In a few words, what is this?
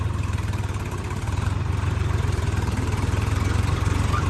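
tractor engine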